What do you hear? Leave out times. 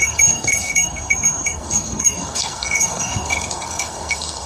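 Goat bells jingling faintly and irregularly, small bright rings coming and going as the goats move over the rocks.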